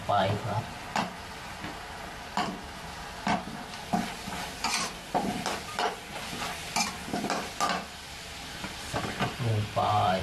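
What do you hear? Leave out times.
A metal spatula scraping and knocking against a wok, many times, as chicken stir-fries with a steady sizzle underneath.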